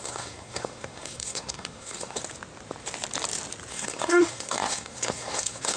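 A toddler's footsteps on gravel and the rustling of bush leaves as she moves through them: a steady string of light crunches and crackles. A brief child's vocal sound about four and a half seconds in.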